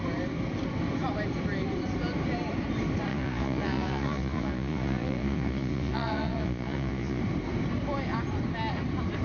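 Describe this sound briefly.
Steady cabin noise inside an easyJet Airbus A320-family airliner on descent: the even rush of engines and airflow heard through the cabin, with faint passenger voices underneath.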